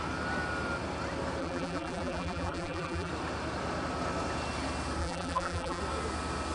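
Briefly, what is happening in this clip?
Fire engine running steadily, a constant low drone under voices talking in the background.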